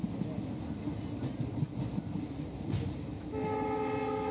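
Passenger train running, with rumbling wheel-on-rail noise heard from inside a coach. About three-quarters of the way through, the train's horn starts a steady blast that is still sounding at the end.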